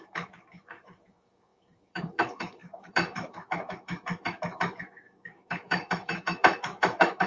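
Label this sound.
fork in bowl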